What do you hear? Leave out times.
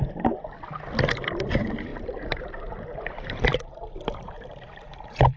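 Water splashing and bubbling around a camera held at the surface while snorkelling, the sound muffled as it dips under and crackling with bubbles as it breaks the surface.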